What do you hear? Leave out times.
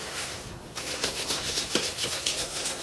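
Fingers massaging lathering colour-depositing shampoo into a section of wet hair: a faint rubbing made of quick, repeated strokes.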